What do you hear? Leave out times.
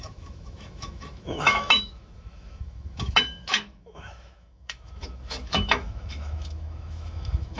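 A tack-welded steel bracket clinking, knocking and scraping against a motorhome's leaf spring and frame as it is worked into place by hand for a test fit. It is a tight fit. The sharp metal knocks come at irregular intervals over a low steady rumble.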